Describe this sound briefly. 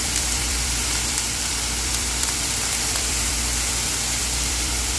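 Diced onions and sweet peppers sizzling in oil in a stainless steel skillet: a steady hiss with a few faint crackles.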